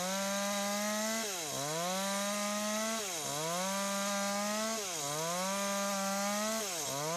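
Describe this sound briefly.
Small two-stroke chainsaw ripping lengthwise along a very hard tropical hardwood beam.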